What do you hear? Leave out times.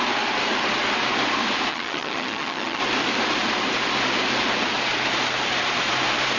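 Four-wheeled corn sheller with a conveyor running while corn cobs are fed in and threshed: a loud, steady rushing noise with a constant low engine hum underneath.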